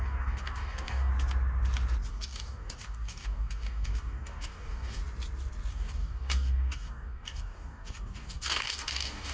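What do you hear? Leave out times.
A crumpled sheet crinkling and crackling as it is pressed and dabbed onto wet spray paint to texture it, over a low steady rumble.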